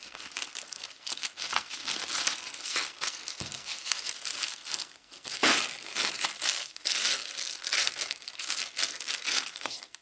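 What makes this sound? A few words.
plastic bag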